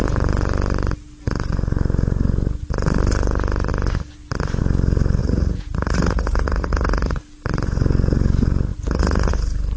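Domestic cat purring close up, in a steady rhythm of breaths: each stretch of purring lasts about a second and a half, with a brief pause between breaths.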